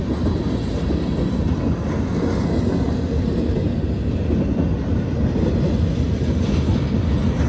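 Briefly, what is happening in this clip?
Freight cars of a long mixed freight train (gondolas, centerbeam lumber flatcars, tank cars) rolling past at close range: a steady low rumble of steel wheels on the rails.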